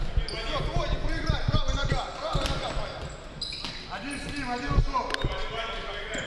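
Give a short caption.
Futsal ball being kicked and bouncing on a wooden hall floor, with short thuds that echo in the large hall.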